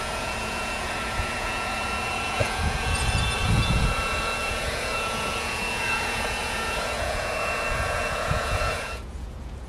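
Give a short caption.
Handheld hot-air blower running steadily with a faint whine, used to warm vinyl film as it is worked onto a car door.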